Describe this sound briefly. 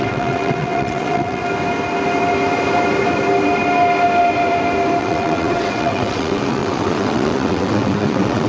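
TER2N NG (Z 24500) double-deck electric multiple unit running, its traction motors giving a steady whine of several tones over the rumble of the train.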